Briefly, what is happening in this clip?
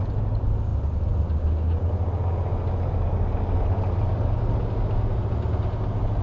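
Diesel engine of heavy earthmoving machinery running steadily with a deep low rumble.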